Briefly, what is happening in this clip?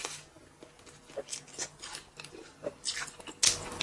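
Close-miked eating of crispy-coated buffalo chicken wings.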